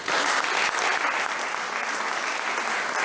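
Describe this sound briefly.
Audience applauding.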